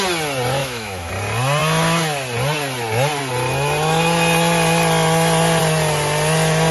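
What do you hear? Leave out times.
Two-stroke chainsaw running at high revs while carving into a wooden log.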